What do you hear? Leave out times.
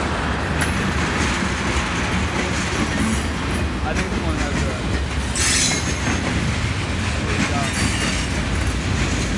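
Freight cars of a mixed freight train rolling past: a steady low rumble of wheels on rail with scattered clicks over the rail joints.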